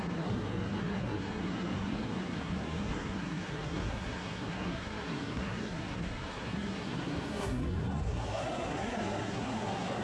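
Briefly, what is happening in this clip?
Surf breaking and washing up a sandy beach, with wind blowing on the microphone.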